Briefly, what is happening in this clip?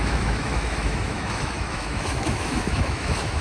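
Small sea waves washing against a rocky shore.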